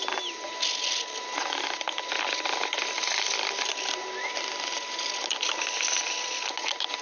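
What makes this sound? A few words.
rotary tool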